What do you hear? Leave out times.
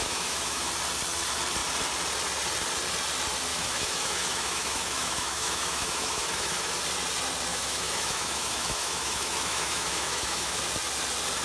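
Handheld ultra-high-pressure water-jet lance at 20,000 psi scarifying a concrete bridge deck: a loud, steady hiss of the jet cutting into the concrete, with a steady low hum underneath.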